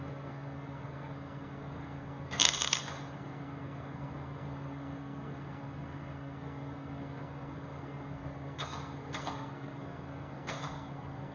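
MIG welder tack-welding a sheet-metal patch panel onto a truck door: one loud half-second burst of arc crackle about two seconds in, then three short, quieter bursts around nine seconds in, over a steady low hum.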